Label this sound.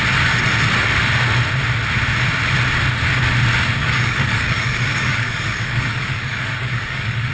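skiing wind noise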